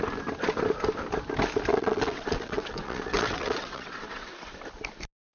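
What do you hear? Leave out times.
Electric unicycle riding over a rough dirt trail: irregular knocks and rattles over a low rumble.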